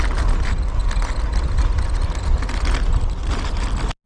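Wind buffeting the microphone and bicycle tyres rumbling and crunching over a gravel road while riding, cut off abruptly near the end.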